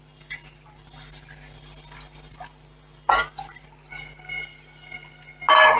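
Water poured from a bowl into a pressure cooker of rice and mutton makes a soft splashing hiss. Two sharp utensil clinks ring against the cooker, the louder one near the end.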